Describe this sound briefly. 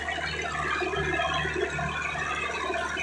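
Sonalika DI 750 III tractor's diesel engine working hard under heavy load, belching black smoke as it drags a double disc harrow through ploughed soil. A steady low drone with a rough, uneven noise over it.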